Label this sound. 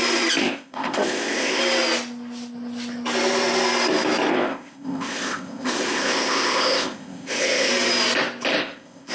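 power drill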